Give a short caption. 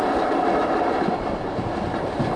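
Diesel train running along the track: a steady rolling rumble of wheels on rail, with occasional clicks from the track.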